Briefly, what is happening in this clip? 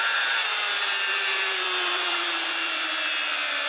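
Onboard sound of a 600cc inline-four supersport race bike's engine.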